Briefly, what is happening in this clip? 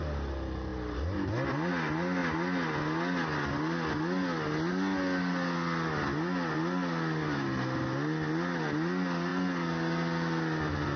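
Snowmobile engine revving up and down as the rider works the throttle through deep snow.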